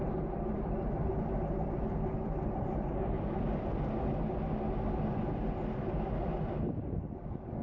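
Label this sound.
ship engine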